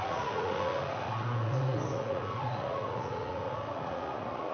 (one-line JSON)
{"title": "Centralna Postaja, Koroška cesta, Maribor - sonic fragment from performance Bič božji", "date": "2014-06-25 21:38:00", "latitude": "46.56", "longitude": "15.64", "altitude": "270", "timezone": "Europe/Ljubljana"}